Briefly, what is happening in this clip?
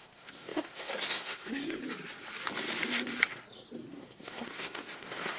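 Rustling and knocks from a handheld camera being moved about and set down in grass.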